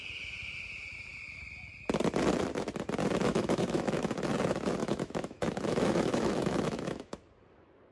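Fireworks: a high whistle that falls slightly in pitch for about two seconds, then a sudden dense barrage of rapid crackling bangs for about five seconds that cuts off abruptly.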